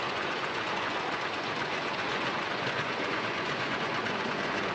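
Miniature steam railway train running along its track, heard from an open passenger car: a steady, rapid mechanical clatter of the wheels and the working steam locomotive.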